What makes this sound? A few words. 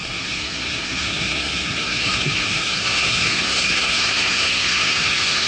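water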